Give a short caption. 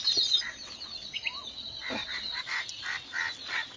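Birds chirping and calling.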